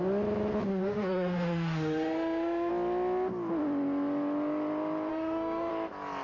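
Rothmans Porsche 911 rally car's flat-six engine at high revs under hard acceleration, with a quick drop in pitch for an upshift about three and a half seconds in, the note then climbing again. The sound falls away suddenly near the end.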